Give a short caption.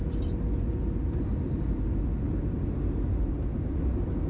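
Cabin noise of an Airbus A320 in flight during its descent: the engines and rushing air make a loud, steady low rumble, with one steady hum running through it.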